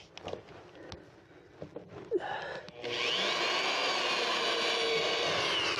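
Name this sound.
electric drill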